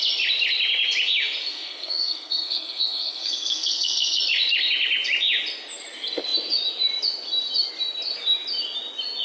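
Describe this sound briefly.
Songbirds singing in bouts of rapid, high chirps and trills, with quieter chirping between the bouts.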